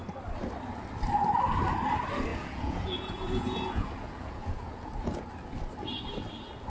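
Busy street traffic, with CNG auto-rickshaw engines running close by in a steady low rumble. Short high-pitched beeps come about two and a half seconds in and again about five and a half seconds in, over passers-by's voices.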